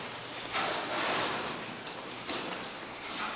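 Footsteps on a hard floor while walking, with rustle from the handheld camera and a few irregular light clicks.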